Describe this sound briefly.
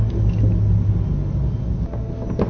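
Steady low kitchen hum with a few faint ticks and crackles from oil heating in an aluminium pan, before anything is added.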